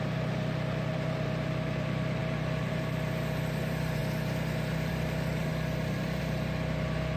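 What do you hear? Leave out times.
Honda gas engine driving a Comet pump on a soft wash rig, running steadily.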